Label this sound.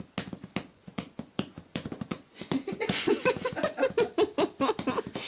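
hand patting cat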